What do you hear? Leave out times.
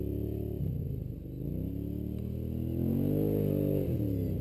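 Kawasaki KFX700 ATV's V-twin engine through an aftermarket Muzzy Super Pro exhaust, revving up and backing off again and again under riding.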